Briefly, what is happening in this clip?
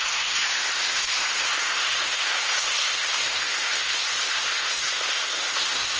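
Chicken pieces, onion and capsicum sizzling steadily in soy sauce and tomato ketchup in a frying pan as they are stir-fried.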